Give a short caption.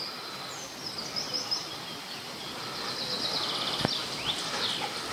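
Small songbirds singing, with rapid high trills and short chirps over a steady outdoor hiss.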